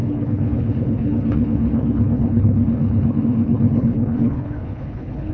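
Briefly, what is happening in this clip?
Semi-truck's diesel engine running steadily at cruising load, heard from inside the cab with road noise.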